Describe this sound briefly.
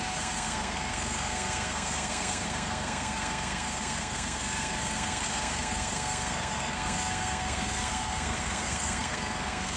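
Turbine helicopter running on the ground with its rotor turning.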